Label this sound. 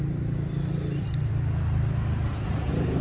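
car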